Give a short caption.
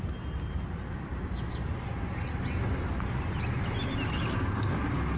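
Outdoor ambience: a vehicle passes.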